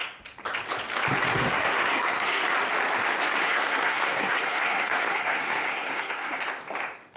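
Audience applauding, building up over the first second, holding steady, and fading out near the end.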